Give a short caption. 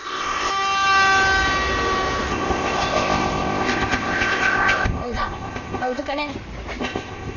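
Locomotive horn sounding one long steady note that fades over the rumble of a passing train.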